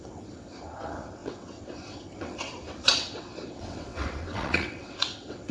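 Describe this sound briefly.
Close-up eating sounds as rice is mixed by hand on a metal plate and chewed: quiet wet mouth smacks and a scatter of sharp clicks.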